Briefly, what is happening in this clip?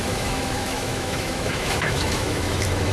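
Chilli sauce simmering in a frying pan on a gas burner while a wooden spatula stirs it, over a steady low hum.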